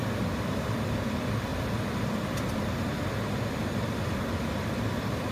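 Steady rumble of airflow and engines heard inside a Boeing 737 flight deck on final approach, deep and even throughout.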